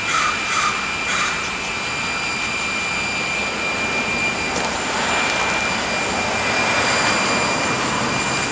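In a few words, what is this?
engine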